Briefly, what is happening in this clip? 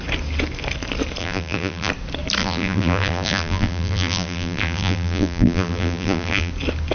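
Close-miked eating of a baked empanada with a golden pastry crust and melted cheese filling: biting and chewing with many small crackles and wet mouth clicks.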